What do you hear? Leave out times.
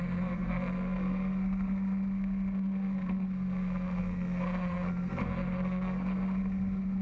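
Motorcycle engine running at steady cruising revs, heard from the bike itself.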